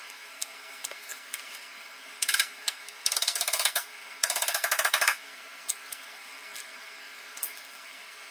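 MIG welder laying short tack welds on the truck's rocker panel steel: three bursts of rapid crackle, a brief one about two seconds in, then two longer ones of under a second each.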